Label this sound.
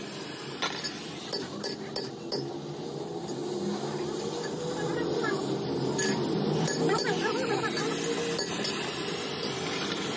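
cutting torch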